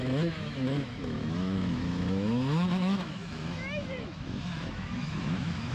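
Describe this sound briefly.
Several small dirt bike engines running throughout.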